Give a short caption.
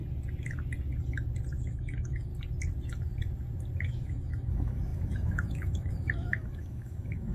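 Cats drinking and eating.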